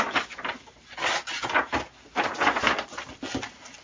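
Sheets of paper and card rustling and sliding against each other as a stack of paper dolls and a manila envelope is handled and shifted on a table, in several short bouts.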